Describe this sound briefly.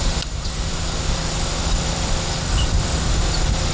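Wind buffeting the microphone as an uneven low rumble.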